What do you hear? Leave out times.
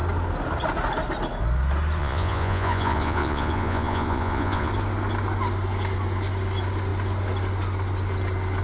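Komatsu crawler bulldozer's diesel engine running steadily under load while it pushes dirt, a low, even drone.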